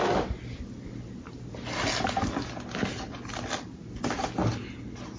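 Foil trading-card packs crinkling and rustling as they are handled and stacked. A louder crinkle comes just after the start, then softer rustles, a sharp tap and a last burst of rustling near the end.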